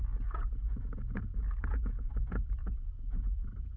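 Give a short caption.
Muffled underwater rumble and water movement picked up by a pole-mounted camera in a waterproof housing, with frequent small clicks and knocks.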